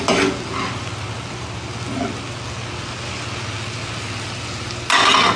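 Stir-fry vegetables sizzling in a cast iron skillet, a steady hiss, with a spatula scraping against the pan in a short loud burst about five seconds in.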